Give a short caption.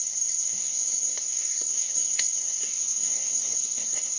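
Steady, high-pitched chorus of insects droning without a break.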